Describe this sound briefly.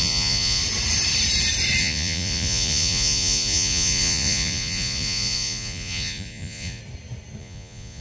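Vivalto double-deck regional train hauled by an E464 electric locomotive pulling away from the station, its wheels rumbling over the track.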